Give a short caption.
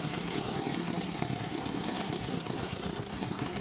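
Single-cylinder diesel engine of a two-wheel walking tractor running under way, a fast, even beat of firing pulses.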